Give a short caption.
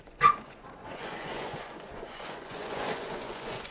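Cardboard LEGO set box being opened.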